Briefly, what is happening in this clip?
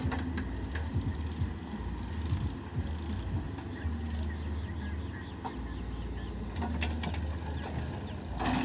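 Cat 424 backhoe loader's diesel engine running steadily as it digs and loads soil.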